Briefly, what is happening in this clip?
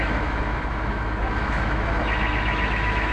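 A fire engine's engine and pump running with a steady low rumble.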